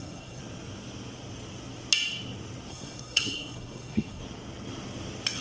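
A metal spoon clinking against a cooking pot: two sharp clinks with a short ring about two and three seconds in, and a fainter one near the end, over a faint steady hum.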